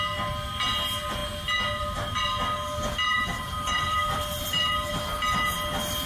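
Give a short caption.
Strasburg Rail Road No. 89, a 2-6-0 steam locomotive, moving slowly.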